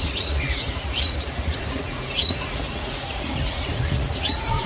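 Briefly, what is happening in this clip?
Small birds chirping, with short high calls scattered throughout, over a steady low rumble.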